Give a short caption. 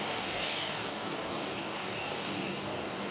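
Boeing 737-800's CFM56-7B turbofan engines running as the jet taxis past.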